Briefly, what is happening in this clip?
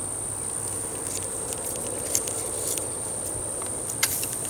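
Steel ramrod of an M1842 rifle musket seating a paper-cartridge Minié ball.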